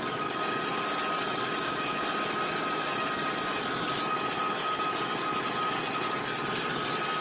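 Handheld hair dryer running steadily, a rush of blown air with a steady high whine over it. It is drying white paint laid over wet glue on a crankbait to speed up the crackle finish.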